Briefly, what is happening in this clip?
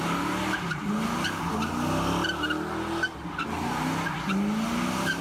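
Car spinning donuts.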